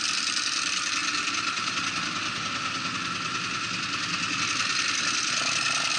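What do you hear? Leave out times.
Several sport motorcycles running together at a stop, their engines idling under a steady high-pitched hiss.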